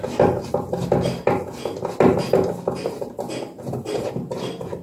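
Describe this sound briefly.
A Phillips screwdriver unscrewing the centre screw of a washing machine's plastic pulsator.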